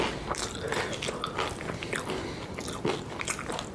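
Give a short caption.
Close-miked crunching and chewing of tortilla chips topped with salsa: many sharp bites and crunches in quick succession, with wetter chewing between them.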